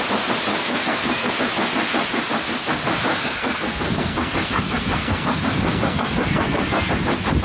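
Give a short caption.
Steam locomotive working hard at the head of the train: the thrash of its fast, regular exhaust beats.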